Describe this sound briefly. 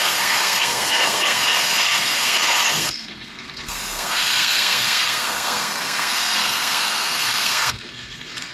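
Handheld airbrush spraying paint in two long hisses.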